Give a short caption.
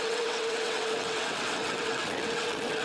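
Rolls-Royce Trent 1000 turbofans of a British Airways Boeing 787-9 running at taxi power as the airliner rolls past: a steady whine, one strong held tone over an even rushing noise.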